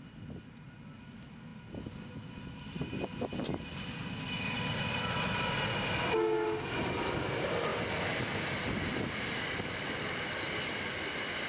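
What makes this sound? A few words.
freight train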